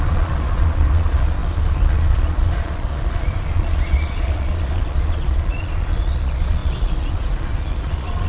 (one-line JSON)
{"title": "all the mornings of the ... - may 11 2013 sat", "date": "2013-05-11 06:55:00", "latitude": "46.56", "longitude": "15.65", "altitude": "285", "timezone": "Europe/Ljubljana"}